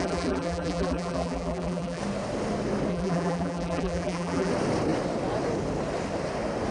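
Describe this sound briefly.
Wind buffeting the microphone over choppy inlet water lapping and splashing.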